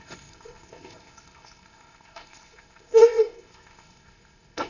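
Steel pan being slid and lifted off a gas stove's grate: a short, loud squeal about three seconds in, then a clank near the end.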